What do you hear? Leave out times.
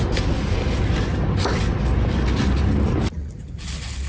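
Paper and clear plastic wrapping rustling and crinkling as large engraved prints are handled and leafed through.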